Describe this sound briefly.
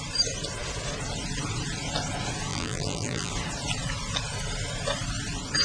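Steady static hiss with a few faint short clicks scattered through it.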